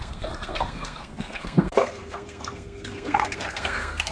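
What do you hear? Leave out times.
A pug splashing in a shallow folding dog pool, pawing and nosing after a ball. The water splashes and sloshes in uneven bursts, with short quieter lulls.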